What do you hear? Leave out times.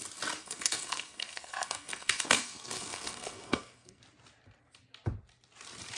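Plastic wrapping crinkled and torn by hand in long crackly stretches.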